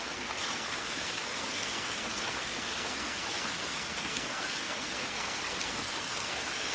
Der Brunnen aufgenommen weiter weg.
Salzburg, Austria, 17 April 2007, ~23:00